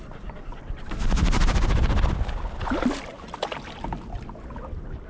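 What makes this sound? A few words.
dog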